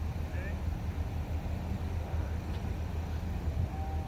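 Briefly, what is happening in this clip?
Steady low rumble of idling emergency-vehicle engines at an accident scene, with people talking at a distance.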